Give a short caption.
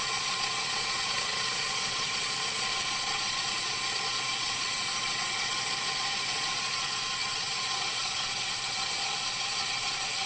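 An electric motor spins a sharpening wheel on a long arbor and runs steadily, while a steel blade is held against the turning wheel to put an edge on it.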